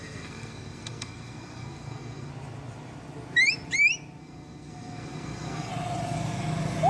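Steady low rumble of road traffic and a running vehicle engine, broken about three seconds in by two loud, short, high rising chirps, with a couple more rising squeaks near the end.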